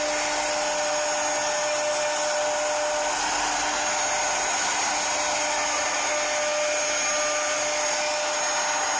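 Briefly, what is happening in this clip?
CNC router spindle running steadily while carving wood for a door panel: a continuous whine over steady cutting noise.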